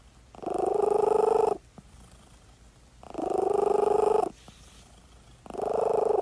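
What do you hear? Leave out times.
Orange tabby cat purring while dozing.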